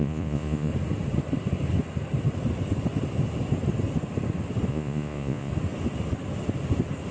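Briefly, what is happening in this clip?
Car driving along a road, heard from inside the car: a steady low rumble of road and wind noise, with wind buffeting the microphone.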